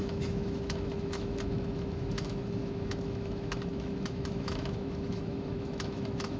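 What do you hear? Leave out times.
Cabin noise of an Airbus A320-family airliner rolling along the runway after touchdown: a steady rumble from the engines and landing gear with a constant hum running through it, scattered light clicks and rattles, easing slightly as the plane slows.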